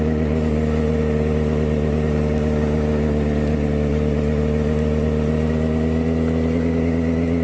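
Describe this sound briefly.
Motorcycle engine running steadily while riding.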